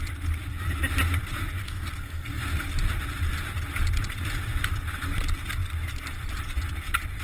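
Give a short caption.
Mountain bike ride down a rocky scree trail, heard from a GoPro on the bike: a steady low rumble of wind and vibration on the microphone, with rattling and frequent knocks as the tyres and frame hit loose stones.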